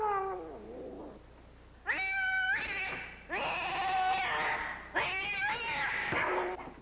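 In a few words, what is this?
cat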